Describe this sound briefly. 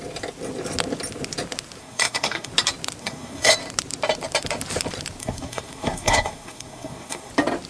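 Wood fire crackling in an open hearth, with scattered sharp clicks, and a few knocks as a metal pot is handled and set over the flames.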